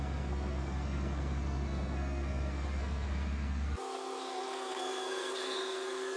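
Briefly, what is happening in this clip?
Skid-steer loader engine running steadily under load as it pushes soil with its bucket to backfill a trench.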